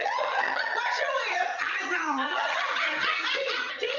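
Several people talking over one another and laughing loudly in a lively group game.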